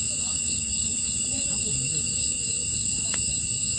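Crickets chirring in a steady, high-pitched drone. A wood fire crackles softly in a steel fire pit, with one sharp pop near the end.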